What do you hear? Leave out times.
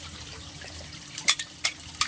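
Water jet splashing steadily into a shallow toy-fishing pool, over a low steady hum.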